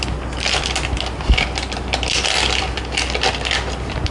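Butter wrapper crinkling as it is squeezed and scraped with a spatula to empty soft butter into a glass bowl: irregular crackles in clusters, with a soft knock about one and a half seconds in.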